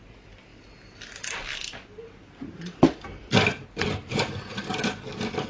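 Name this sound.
craft knife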